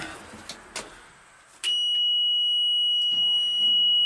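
Handling clicks and rustling, then the cab warning buzzer of a Stewart & Stevenson M1078 LMTV army truck comes on suddenly about two seconds in: one loud, steady, high-pitched tone that holds, with a low rumbling noise joining beneath it about a second later, as the truck is being switched on to start.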